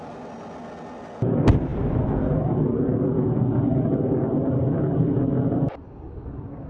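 Bomb explosion: a sharp blast about one and a half seconds in, then a heavy rumble for about four seconds that cuts off abruptly. Before it, a steady rushing noise; after it, the quieter steady noise of a jet in flight.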